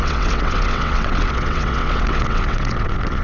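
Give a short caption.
Loncin XWolf 700 ATV's single-cylinder engine running steadily under way, heard close from on board the quad, with a steady whine above the low engine drone.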